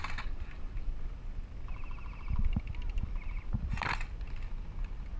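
Airsoft guns firing short rapid bursts across the field, with one louder, sharp crack about three and a half seconds in.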